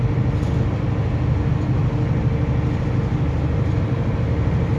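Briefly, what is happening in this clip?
Mercedes-Benz Unimog truck's engine running steadily under way, heard from inside the cab as a continuous low hum with road and drivetrain noise.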